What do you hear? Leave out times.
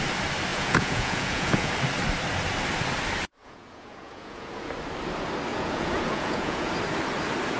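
Steady rushing noise of a fast, muddy river, with a few faint knocks.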